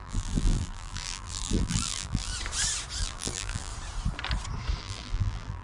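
Handling noise from fishing tackle: rubbing and scraping with a few dull knocks.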